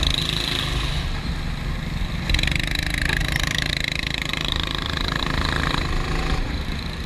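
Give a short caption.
Racing kart engine heard from onboard, running hard lap after lap.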